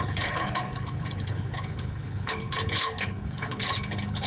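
Metal clinks and taps as 2.5-inch steel exhaust clamps are worked onto the outlet pipes of a Flowmaster muffler, in a few scattered clusters. A steady low hum runs underneath.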